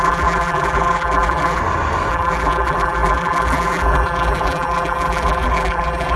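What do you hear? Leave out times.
1/16 scale RC Panzer IV tank driving over rough ground: a steady mechanical running sound of its drive motors and gearing, with a whine.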